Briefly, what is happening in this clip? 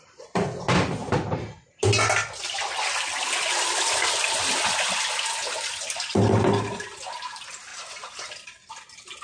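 Kitchenware clattering a few times.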